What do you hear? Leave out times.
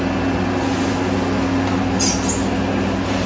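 Steady low hum with hiss.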